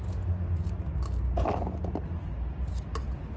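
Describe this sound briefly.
A few light clicks and taps from peeled garlic cloves and a small knife being handled over a glass pickle jar.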